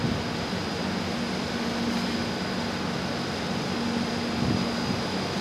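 TCDD E23000 electric multiple unit running on distant tracks: a steady hum with a faint high whine over a wash of noise, with a few low thumps near the end.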